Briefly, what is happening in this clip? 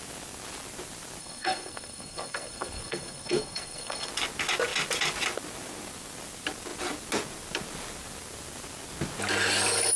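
Small metal clicks and taps as a sharpening jig is set on the Tormek T-8.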